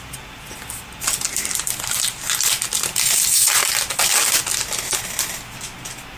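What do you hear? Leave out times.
Wrapper of a 2020 Panini Chronicles football card pack crinkling as it is handled and opened.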